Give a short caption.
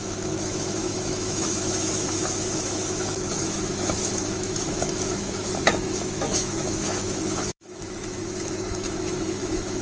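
Thick semolina halwa cooking and sizzling in a steel pot while a plastic slotted spatula stirs and scrapes it.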